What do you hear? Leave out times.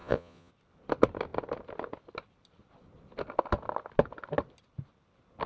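Fast-forwarded handling noise of a Roomba i3 robot vacuum being put back together: rapid clicks, taps and rattles of its plastic housing, circuit board and a screwdriver.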